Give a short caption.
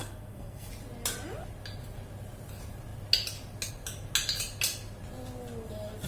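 Metal spoon clinking against a stainless steel mixing pot and a bowl while ingredients are spooned into the batter.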